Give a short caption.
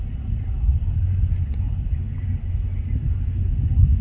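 Wind buffeting the microphone as an uneven low rumble, with a faint steady high trill of insects behind it.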